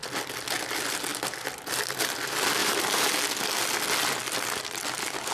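Plastic postal mailer bag crinkling and crackling as it is pulled and torn open by hand, getting louder about one and a half seconds in.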